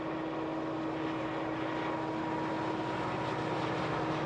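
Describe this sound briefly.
Two diesel-electric freight locomotives working hard up a steep grade, their engines a steady drone that grows louder as the train draws near.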